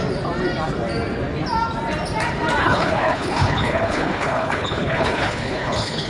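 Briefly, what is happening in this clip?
Basketball bouncing on a hardwood gym court during play, with spectators talking throughout in a large gym.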